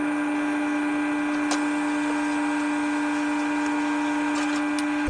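Stepper motors of a Lowrider 2 CNC driving the gantry through its XY homing, played back five times faster: a faint, steady hum that cuts off suddenly near the end, with a few faint ticks.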